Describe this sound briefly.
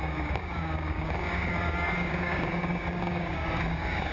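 Suzuki RG500's two-stroke square-four engine heard from on board at racing speed, with wind noise over the microphone.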